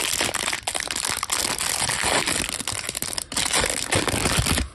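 Clear plastic wrapper of a baseball card pack crinkling and tearing as it is pulled open by hand and peeled off the stack of cards: a dense, irregular run of crackles.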